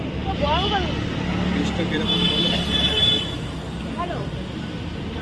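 Busy street ambience: a steady low traffic rumble with background voices of passers-by, and a brief steady high tone about halfway through.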